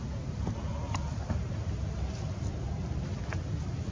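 Steady low outdoor rumble, with a few faint, short high squeaks and one sharp click about a second in.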